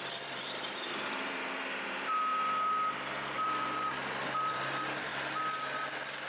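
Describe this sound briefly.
Cat 277B compact track loader's diesel engine running as the machine drives and turns.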